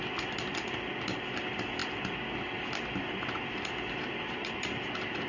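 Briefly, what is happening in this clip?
Static hiss from a uSDR HF transceiver's receiver over its speaker: steady and cut off in the treble, with small clicks from connectors being handled.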